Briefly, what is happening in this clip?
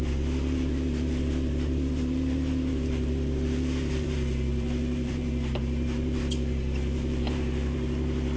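Truck engine idling steadily.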